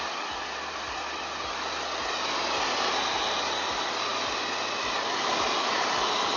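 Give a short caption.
Hand-held hair dryer blowing.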